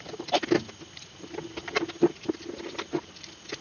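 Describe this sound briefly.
Rubber strap and end cap of a Sony SRS-XB10 speaker being pulled and pried off with a metal pick: scattered sharp clicks and rubbing scrapes.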